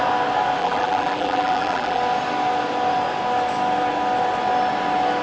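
Steady machinery hum with a few constant tones over an even wash of room noise.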